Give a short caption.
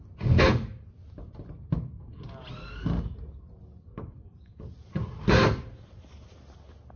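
Intermittent knocks and bangs, about six spread out with pauses between, from an old sectional garage door being taken apart and removed by installers.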